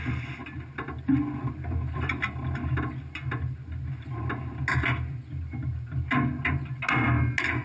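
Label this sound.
truck engine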